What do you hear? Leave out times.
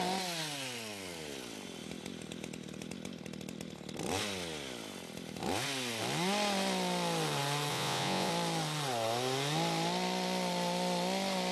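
Two-stroke chainsaw cutting through a fallen log.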